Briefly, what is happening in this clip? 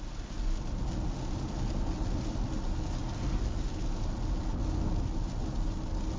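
Road and tyre noise inside a Tesla's cabin while driving on a rain-wet road: a steady low rumble with a hiss above it, and no engine sound from the electric drive.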